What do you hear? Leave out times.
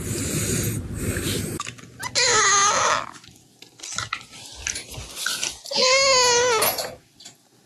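Male calico cat meowing: four drawn-out meows with a wavering pitch.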